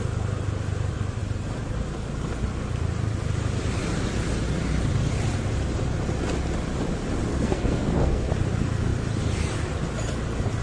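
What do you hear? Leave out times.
Motorcycle riding through city traffic: steady low engine and road rumble with wind on the microphone and other vehicles passing.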